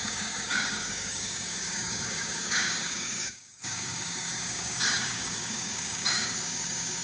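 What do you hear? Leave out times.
IWM vertical edge sander running, its 3 kW motor and long abrasive belt giving a steady hum and hiss with a thin high whine. The sound cuts out abruptly for short moments several times.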